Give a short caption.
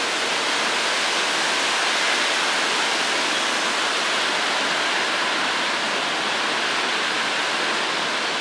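Steady, even hiss of distant outdoor ambience, with no single distinct sound standing out.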